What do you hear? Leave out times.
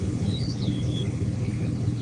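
Steady low rumbling hum, with scattered short bird chirps over it.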